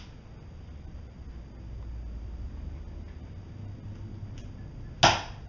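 Two short snips from a pair of red-handled cutting pliers trimming waxed nylon floss: a faint one just after the start and a much louder, sharper one about four and a half seconds in.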